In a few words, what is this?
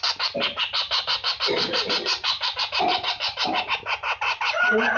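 woodpecker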